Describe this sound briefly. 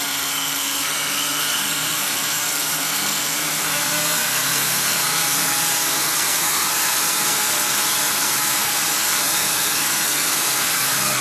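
Maktec corded electric drill running steadily and slowly, its bit grinding through a ceramic mosaic wall tile.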